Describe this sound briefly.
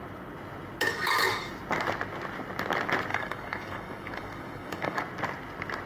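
A metal spoon scraping and clinking against a glass baking dish as thick white sauce is spread over pasta.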